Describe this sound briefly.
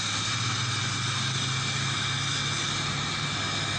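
McDonnell Douglas MD-11 freighter's jet engines running, a steady high whine and hiss over a low hum. One low tone slowly climbs in pitch as an engine spools up during start.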